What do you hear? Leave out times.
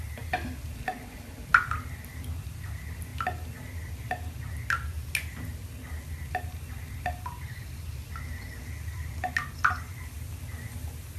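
Water dripping into a filled bathtub.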